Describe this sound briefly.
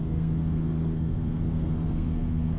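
Peterbilt truck's diesel engine running steadily under way with road noise.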